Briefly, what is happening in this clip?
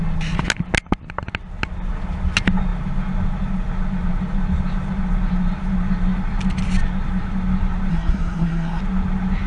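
Tyne & Wear Metro train running along the track, heard from the cab.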